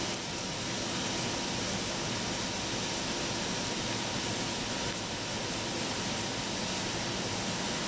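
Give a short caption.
Steady, loud rushing noise of workshop machinery running.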